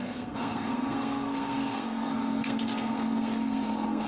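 Aerosol can of Rust-Oleum Professional gloss black paint hissing in short spray bursts onto a Dana 44 axle, with a pause in the middle. There are a few sharp clicks about two and a half seconds in, over a steady low hum.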